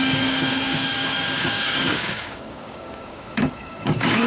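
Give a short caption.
Cordless drill-driver with a 10 mm socket spinning out door-panel bolts.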